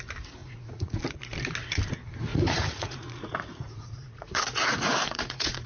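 Thin plastic wrapping being torn and crinkled while a plastic surprise toy ball is unwrapped and pulled open, with small plastic clicks. The tearing comes in two louder spells, a short one about two and a half seconds in and a longer one about two-thirds of the way through.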